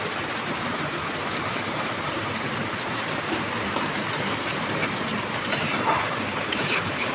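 Masala paste sizzling steadily in hot oil in a kadai as it is fried down until the oil separates. From about three and a half seconds in, a metal spatula scrapes and stirs against the pan a few times.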